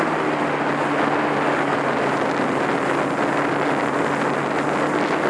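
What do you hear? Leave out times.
Jet ski engine running at a steady cruising speed, a droning tone, with water and wind rushing past.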